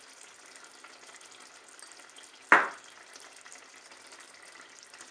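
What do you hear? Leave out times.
Fish curry simmering in a nonstick pot, a steady soft sizzling hiss.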